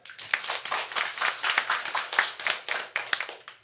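Audience clapping, starting a moment in and dying away shortly before the end.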